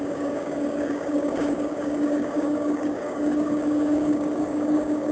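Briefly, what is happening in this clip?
Engine of the vehicle carrying the camera running steadily while cruising along the road, with a constant hum.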